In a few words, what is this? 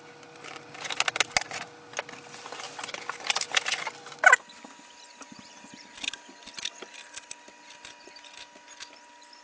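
scissors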